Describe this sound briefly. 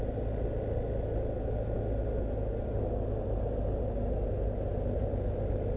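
BMW GS Adventure motorcycle cruising at a steady speed of about 50 mph, its engine running evenly under a constant rush of wind and road noise.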